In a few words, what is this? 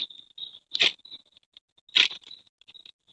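ferro rod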